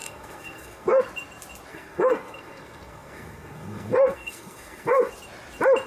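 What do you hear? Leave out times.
Hunting dog barking repeatedly.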